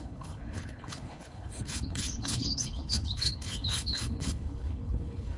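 A hoof pick scraping and brushing out a pony's hoof in quick strokes, about four a second, strongest in the middle. A small bird chirps a few times over the scraping.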